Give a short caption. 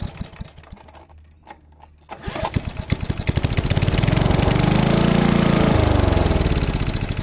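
Briggs & Stratton lawnmower engine pull-started from cold on a squirt of petrol down the carburettor.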